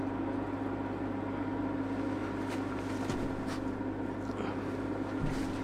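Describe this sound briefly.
Steady electric hum, as of a small motor or pump running, with a few light clicks and knocks scattered through it.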